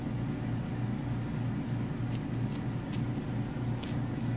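Steady low mechanical hum with a few faint, light clicks between about two and four seconds in.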